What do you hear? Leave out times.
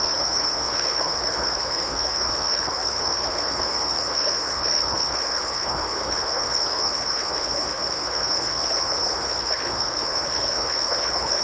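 Steady chorus of crickets, one continuous high-pitched trill that never breaks, over a soft background rush.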